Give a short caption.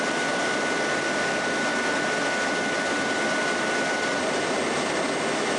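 Strecker paper sheeter running: a steady, loud mechanical noise with a constant high whine.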